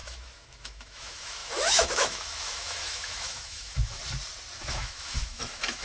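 A zipper pulled open or shut in one quick stroke about two seconds in, rising in pitch, followed by a few soft thumps of things being handled.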